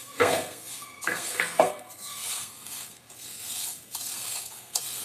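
Fingers working sugar into mashed banana in a bowl, a gritty rubbing with a few knocks against the bowl, most in the first two seconds and one more near the end.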